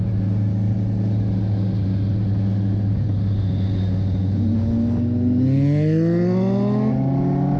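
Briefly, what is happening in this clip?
Sport motorcycle engine heard from the rider's position.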